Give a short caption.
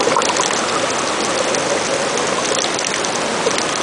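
Underwater ambience picked up by a submerged camera over a coral reef: a steady hiss dotted with many small, sharp clicks and crackles.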